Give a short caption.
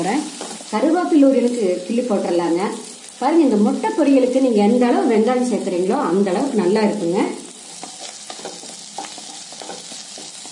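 Chopped shallots and green chillies frying in oil in a non-stick pan, stirred and scraped with a wooden spatula in repeated strokes over a steady sizzle.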